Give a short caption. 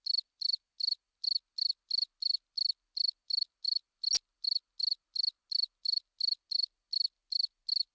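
Crickets chirping.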